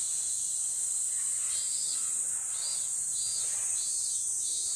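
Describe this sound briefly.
Insects chirring.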